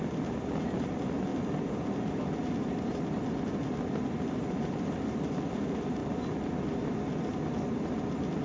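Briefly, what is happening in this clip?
Steady jet airliner cabin noise, engines and rushing air heard from a window seat in the climb after takeoff: a deep, even rumble that does not change.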